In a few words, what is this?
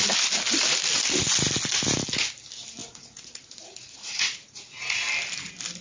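gift wrap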